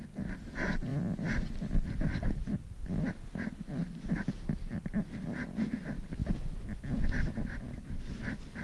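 Footsteps crunching through snow at a walking pace, about one and a half steps a second, over a low rumble of wind on the microphone. There is a louder scrape near the end.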